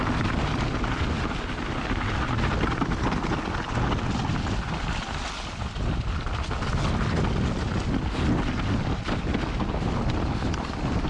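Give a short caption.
Wind rushing over the camera microphone while a mountain bike rolls down a snowy trail, its tyres rumbling over snow and dirt.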